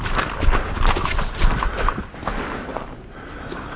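Running footsteps on grass, heavy and regular, slowing and quieting about two and a half seconds in as the runner reaches cover.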